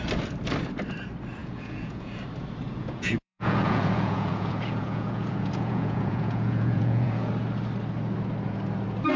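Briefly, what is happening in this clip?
HornBlasters aftermarket air horns on a pickup truck sounding in loud blasts, heard from inside the cab over the steady drone of the engine and road.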